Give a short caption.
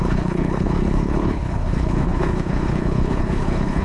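KTM Duke 390's single-cylinder engine running steadily as the bike rides along.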